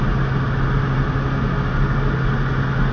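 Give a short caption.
A jump plane's engine and propeller running steadily, heard from inside the cabin as an even, low drone.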